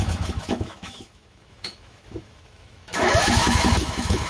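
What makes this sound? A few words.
lawn tractor engine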